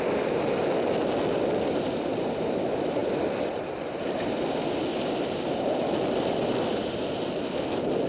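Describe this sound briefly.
Wind rushing over the microphone of a paraglider in flight: a steady rush that swells and eases.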